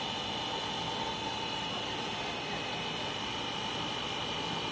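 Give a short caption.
A running LLDPE stretch film cast extrusion line.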